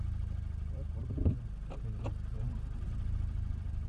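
Steady low drone of a car's engine and road noise heard inside the cabin, with a few short knocks, the loudest about one and a half seconds in.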